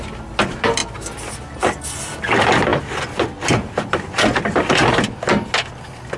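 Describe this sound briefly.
A radiator being worked down into an engine bay by hand.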